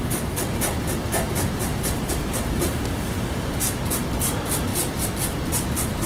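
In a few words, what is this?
paintbrush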